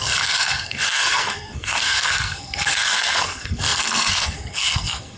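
Remote-control toy tractor's small electric motor and plastic gearbox whirring in short bursts, about one a second.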